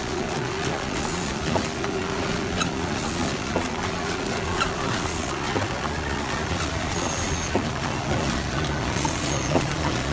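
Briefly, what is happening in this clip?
Automatic pouch filling and packing machine (HC-150n) running, with a steady mechanical hum and regular clacks.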